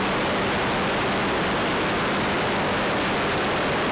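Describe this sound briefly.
E-flite Leader RC model airplane in flight, heard from its own onboard camera: a steady motor and propeller hum buried under loud wind rush over the microphone.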